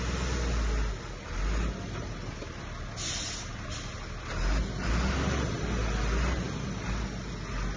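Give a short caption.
Heavy diesel engine of a Komatsu bulldozer working, running steadily with surges in its low rumble and several short hisses.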